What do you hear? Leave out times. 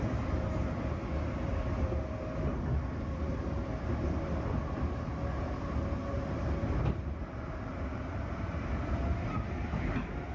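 JR East 211 series electric multiple unit with field-added excitation control, running on the line and heard from inside the passenger car: a steady wheel-and-track rumble with a faint steady whine, and an occasional click from the rail joints.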